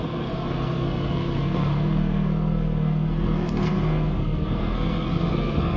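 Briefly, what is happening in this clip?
Two-stroke dirt bike engine running.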